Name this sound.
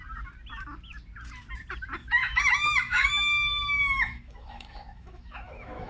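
chicken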